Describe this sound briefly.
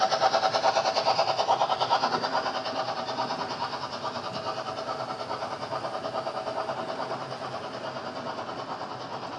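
HO-scale model BR 50 steam locomotive and its tank wagons running past on the track, with a steady motor whine and a fast, even rhythm of wheels on rail.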